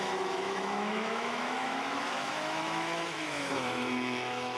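BMW 3.0 CSL race car's straight-six engine accelerating hard out of a hairpin as the car passes close. The engine note climbs, then drops in pitch about three and a half seconds in and settles lower.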